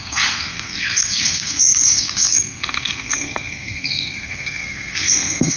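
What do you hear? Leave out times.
Birds chirping and calling throughout, over frequent small clicks and taps as little plastic and metal pump attachments are handled and set down on a table.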